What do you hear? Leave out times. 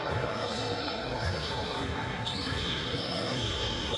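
Basketball pickup game on a hardwood gym floor: sneakers squeaking in short, high chirps at different pitches and a basketball bouncing, echoing in a large gym.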